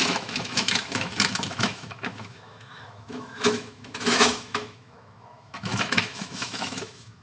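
Crinkling and rustling of a bag of ground coffee being handled and opened, in irregular bursts with short pauses between them.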